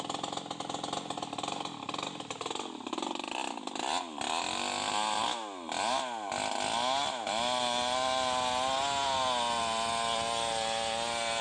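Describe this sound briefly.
An unmuffled two-stroke New West 588 chainsaw running.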